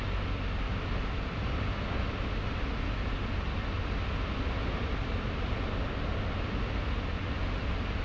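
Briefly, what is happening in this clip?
Cessna 152's Lycoming four-cylinder engine and propeller droning steadily in cruise flight, heard inside the cockpit with the rush of airflow over the cabin.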